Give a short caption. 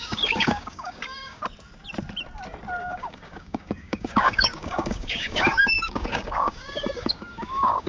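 Several chickens clucking and squawking in repeated drawn-out calls, with many short taps and knocks mixed in.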